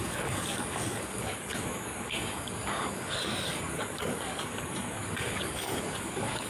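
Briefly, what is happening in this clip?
Close-up eating sounds: a person chewing mouthfuls of omelette and rice eaten by hand, with scattered sharp mouth clicks over a steady background hiss.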